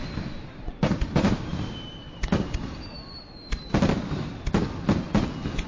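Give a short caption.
Aerial fireworks display: shells bursting overhead in quick, irregular bangs.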